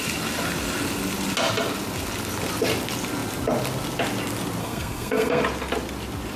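Tongs clicking and knocking against a hot air fryer basket as a whole roasting chicken is turned over, several light knocks over a steady sizzling hiss from the hot basket.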